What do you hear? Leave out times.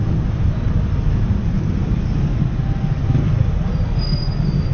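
Outdoor street ambience: a steady low rumble of road traffic, with faint short high sounds scattered through it.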